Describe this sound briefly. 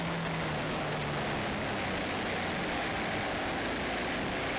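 A vehicle's engine running while driving on a gravel road, its pitch rising and falling in long swells as the throttle changes. A loud, steady rushing noise from wind and the road sits over it.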